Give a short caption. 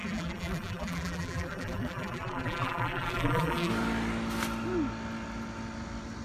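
A motor vehicle engine runs with a steady hum.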